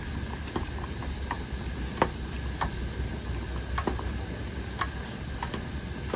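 A utensil knocking and scraping against a stainless steel pot while stirring noodles: faint irregular clicks, roughly one a second, the sharpest about two seconds in, over a faint low rumble.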